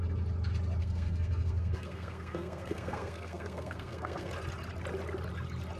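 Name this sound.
boat wake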